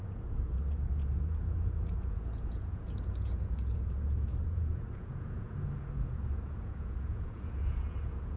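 A steady low rumble, with faint small wet clicks of a tortoiseshell cat licking and chewing raw fish pieces.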